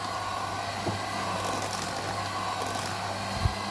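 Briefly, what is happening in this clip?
Electric hand mixer running steadily, its twin wire beaters churning thick hung yogurt in a steel bowl.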